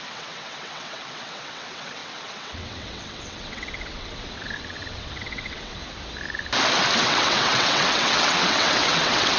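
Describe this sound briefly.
Outdoor nature ambience cut together in sections: an even rushing hiss that jumps louder and quieter at several edits.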